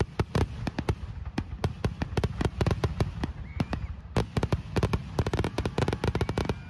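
Aerial fireworks going off in a rapid barrage of loud bangs and crackles, several reports a second, coming thickest in the second half.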